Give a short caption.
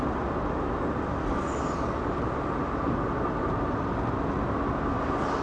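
Steady engine and tyre-on-road noise inside the cabin of a moving Mk3 Volkswagen Golf GTI 16v, with its 2.0-litre 16-valve four-cylinder.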